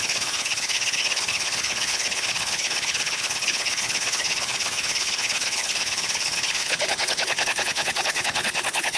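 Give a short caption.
Small single-cylinder lawn mower engine converted to run on compressed air, running fast with no muffler: a loud, rapid, even stream of hissing exhaust puffs.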